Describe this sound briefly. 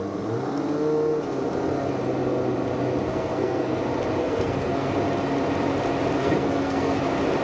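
Car engine and tyre noise heard from inside a moving car.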